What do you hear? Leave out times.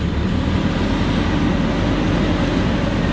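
Diesel engine of a Thaco Forland truck laden with acacia logs, running steadily at low speed as it crawls down a rocky forest track.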